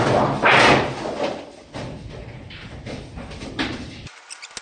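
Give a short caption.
Hands handling tools and materials at a workbench.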